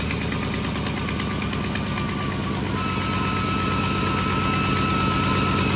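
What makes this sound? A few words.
truck engine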